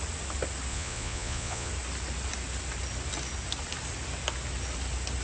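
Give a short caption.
Steady outdoor insect chorus.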